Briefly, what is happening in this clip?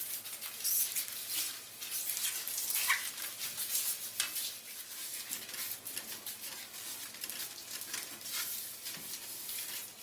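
Rustling and scraping of a gloved hand wiping the inside of a storage pot with paper towel to disinfect it with alcohol.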